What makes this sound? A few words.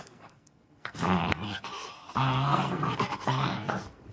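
dog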